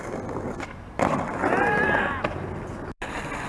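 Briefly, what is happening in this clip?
Skateboard wheels rolling over rough pavement slabs, with a few sharp clacks of the board against the ground.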